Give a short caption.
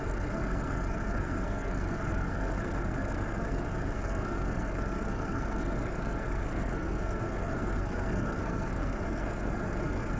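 Steady vehicle engine and running noise, an even low rumble with no change in speed or load.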